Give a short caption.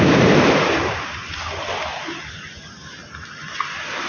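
Small sea waves breaking and washing up a pebble beach.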